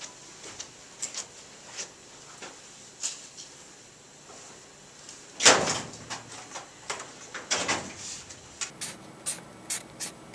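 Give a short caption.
Scattered small clicks and knocks.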